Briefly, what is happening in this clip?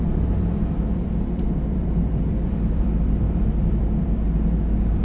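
Car interior noise while driving: a steady low rumble of engine and tyres on the road, heard from inside the cabin.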